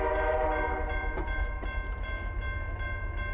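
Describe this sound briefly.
Diesel locomotive air horns blowing multi-note chords.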